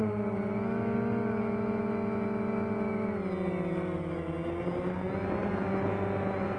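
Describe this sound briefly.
DJI Phantom quadcopter's electric motors and propellers whining, heard from the camera on the drone.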